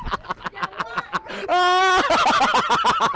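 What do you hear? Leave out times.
A man laughing hard and loud.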